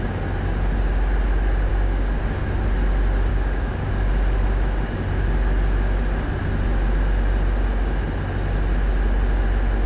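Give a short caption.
Tugboat's diesel engines running under steady load, heard from the wheelhouse.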